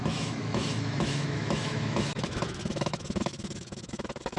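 A valve being lapped into its seat in a cylinder head with grinding paste, turned back and forth by a hand drill. The gritty rasp of valve on seat comes in rhythmic strokes about twice a second, then about halfway through turns into a faster, clicking rattle.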